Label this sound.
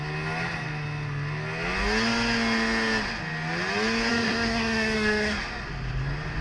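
snowmobile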